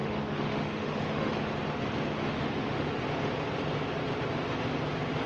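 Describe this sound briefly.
Small electric rice hulling and milling machine running, a loud steady mechanical noise with a motor hum.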